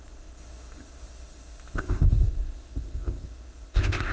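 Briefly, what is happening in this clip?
Kayak paddling noises.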